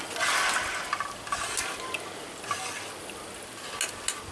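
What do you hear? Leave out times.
Wooden spoon stirring a steaming stainless-steel saucepan of sodium hydroxide dissolving in water, with a soft sizzling bubble and occasional light clicks of the spoon against the pan. The lye's exothermic dissolving is heating the water toward the boil.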